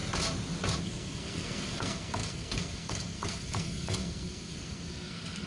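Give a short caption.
Meat cleaver chopping a roasted duck on a cutting board: irregular sharp chops, over a steady low background rumble.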